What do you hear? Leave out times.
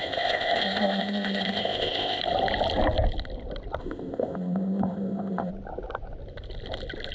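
Muffled underwater sound of water moving around a snorkeler's camera.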